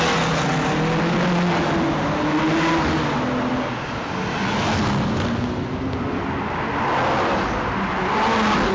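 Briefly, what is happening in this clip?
Ferrari sports cars, among them an F430 and a 458 Italia, driving past one after another with their engines revving. Their engine notes rise and fall as each car accelerates by.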